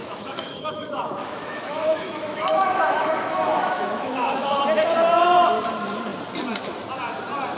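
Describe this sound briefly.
Several voices shouting and calling out over one another across a football pitch during play.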